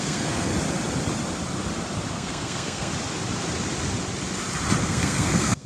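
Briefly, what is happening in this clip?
Sea waves breaking and washing over a pebble beach.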